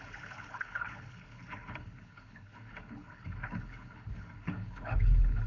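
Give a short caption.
Water rushing and slapping against the hull of an OK Dinghy sailing upwind: a continuous wash broken by frequent short splashes.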